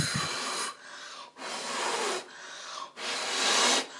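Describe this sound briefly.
A person blowing on freshly painted toenails to dry the nail polish.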